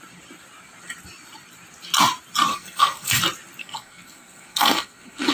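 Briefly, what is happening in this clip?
Close-up eating sounds.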